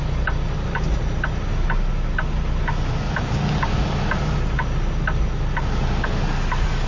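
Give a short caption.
Diesel engine of a Kenworth T680 truck running steadily, heard from inside the cab.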